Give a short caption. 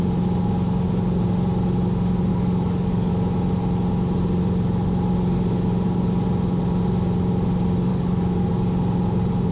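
Cessna 150's four-cylinder Continental O-200 engine and two-blade propeller droning steadily at cruise power, heard from inside the cabin.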